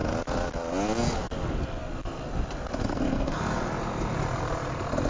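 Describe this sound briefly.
Enduro dirt bike engine heard up close from on the bike, its pitch rising and falling over and over as the throttle is opened and closed along the trail.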